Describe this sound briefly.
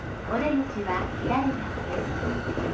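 Recorded onboard train announcement in Japanese, naming the next stop and the connecting lines. It plays over the steady running noise of an E531-series commuter train on the rails.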